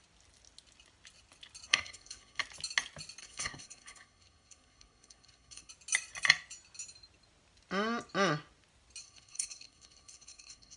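A metal fork clinking and scraping against a ceramic platter as pieces of chicken are picked up: scattered sharp clinks, with the loudest pair a little past halfway. About two-thirds of the way in, a person makes a brief two-part hum.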